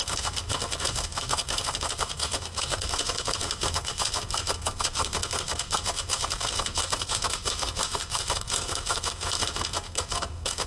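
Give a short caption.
Manual typewriter keys clacking in a fast, continuous run, with brief pauses now and then.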